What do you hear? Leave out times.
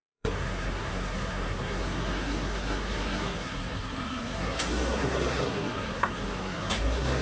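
Skid steer loader's engine running.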